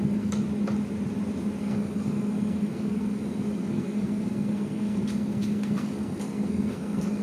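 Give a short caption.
A ladle stirring and knocking lightly in a steel cooking pot over a steady low hum.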